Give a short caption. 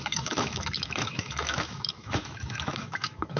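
Footsteps on a boardwalk of loose split-bamboo slats, the slats clicking and clattering underfoot in an irregular run of sharp ticks.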